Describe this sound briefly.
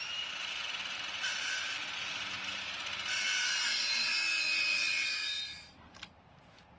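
An electric power tool working wood.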